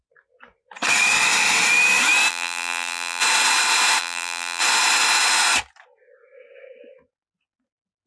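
Power drill running in one continuous burst of about five seconds, drilling the heads off small seized screws; its whine steps up slightly in pitch about a second after it starts, and it stops abruptly.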